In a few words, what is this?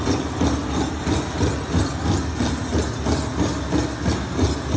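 drum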